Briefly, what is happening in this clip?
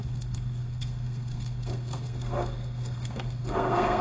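Small robot-kit parts being handled by hand: a carbon-fibre plate and servo cables rustle and knock against a plastic frame.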